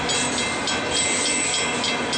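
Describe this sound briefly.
A long freight train of autorack cars rolling past: the steady sound of steel wheels running on the rails, with clickety-clack over the rail joints and several steady held tones.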